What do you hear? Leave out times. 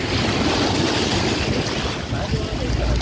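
Choppy sea water washing and breaking in waves, swelling and easing several times, with wind buffeting the microphone as a low rumble.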